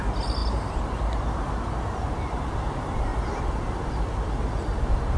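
Outdoor background: wind rumbling on the microphone with a steady hiss, and a few faint bird chirps.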